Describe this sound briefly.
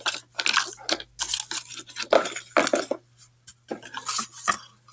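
Plastic clicking and clattering from a toy garbage truck and its small plastic bins being handled and moved about, in irregular spells with short pauses.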